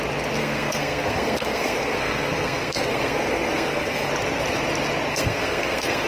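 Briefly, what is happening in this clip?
Eating sounds: a few short, sharp clicks of utensils and mouth noises.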